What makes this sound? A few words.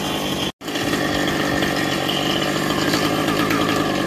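chainsaw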